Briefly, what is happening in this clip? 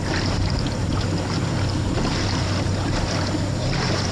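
Small motorboat under way: its engine hums steadily while water splashes irregularly against the hull, with wind on the microphone.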